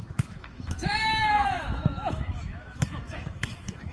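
Jokgu ball being played, with a few sharp thuds spread through the rally. A player gives one loud, drawn-out shout about a second in.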